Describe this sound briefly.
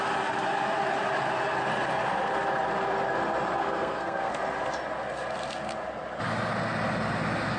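Valtra tractor's diesel engine running under load as it pulls a forest trailer through mud.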